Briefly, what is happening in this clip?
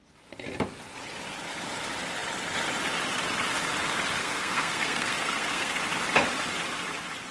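Curry gravy simmering and sizzling in a frying pan.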